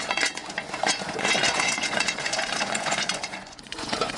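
Burning charcoal lumps tipped from a metal shovel onto a metal pot lid, clattering and clinking in a dense run of small impacts that eases off near the end. The coals are heaped on the lid to heat the pot from above.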